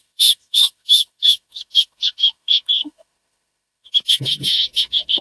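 A small animal's call: short, high chirps on one pitch. About a dozen come in a run that gradually quickens, then after a pause a second, faster run follows near the end.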